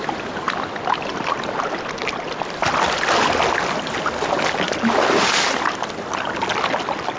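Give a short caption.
Water splashing and trickling, with many small irregular splashes and a few louder surges.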